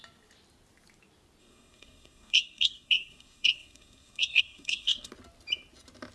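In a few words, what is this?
chick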